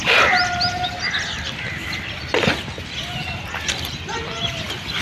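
Small birds chirping in open country, with two short, sharp knocks or clicks, the louder one just after the start and another about two and a half seconds in.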